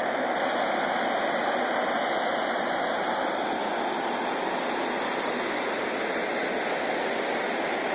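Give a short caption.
Steady rushing of a waterfall, an even, unbroken hiss of falling water.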